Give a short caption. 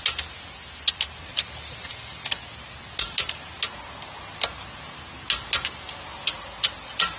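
Click-type torque wrench rechecking the rocker shaft bolts.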